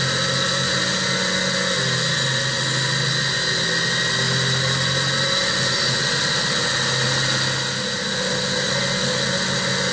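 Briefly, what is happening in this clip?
New Holland tractor engine running steadily as the tractor drives along a road, its note shifting a little with the throttle, under a constant hiss of wind and road noise.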